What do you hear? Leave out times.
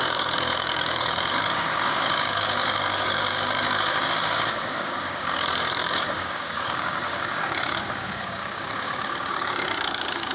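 Tractor diesel engine working hard while pulling a loaded trolley through deep sand.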